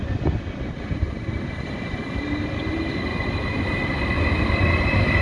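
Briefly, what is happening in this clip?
Stadler FLIRT Sm5 electric commuter train approaching along the platform track, its rumble growing steadily louder, with a steady high whine over it.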